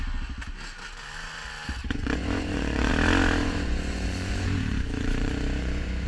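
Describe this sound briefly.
ATV engine running under throttle while ridden along a trail.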